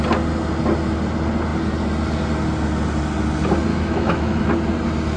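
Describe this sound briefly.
John Deere 310SJ backhoe loader's four-cylinder diesel engine running steadily under hydraulic load as the rear hoe digs, lifts and swings.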